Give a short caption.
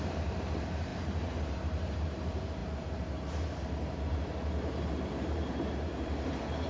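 Passenger train coaches rolling past along the platform track: a steady rumble of wheels on rails.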